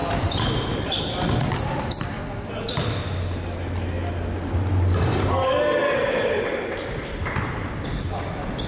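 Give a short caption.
Live basketball play on a hardwood gym floor: the ball bouncing, sharp sneaker squeaks and players calling out, all echoing in the gymnasium.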